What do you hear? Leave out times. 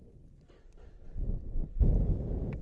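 Rushing wind buffeting the jumper's camera microphone during rope-jump swings, loud and mostly low.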